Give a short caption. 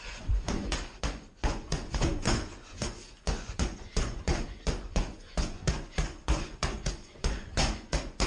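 A free-standing punch ball on a stand being hit over and over.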